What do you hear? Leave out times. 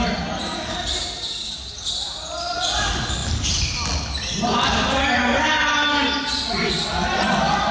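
Basketball game sounds in a gym: a ball bouncing on the hardwood court and players calling out to one another, echoing in the large hall.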